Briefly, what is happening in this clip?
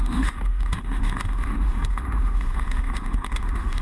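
Mountain bike riding over a dirt trail, heard through a GoPro: continuous wind rumble on the microphone with many small knocks and rattles from the tyres and bike over the rough ground.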